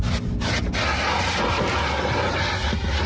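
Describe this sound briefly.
Car-wash vacuum hose sucking as its nozzle is scraped over car floor carpet: a steady hum and rushing hiss with scattered sharp clicks.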